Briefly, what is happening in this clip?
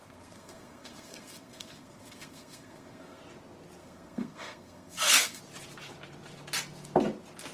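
Hands handling tools and parts at a workbench: scattered knocks, clicks and short scrapes.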